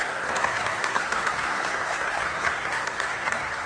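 Large seated audience applauding, many hands clapping at once in a loud, steady round.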